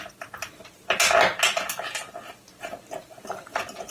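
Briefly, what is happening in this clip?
Hands handling a black plastic door-lock strip and its metal bolt against a door edge: scattered clicks, taps and light rattles, with a few sharper knocks.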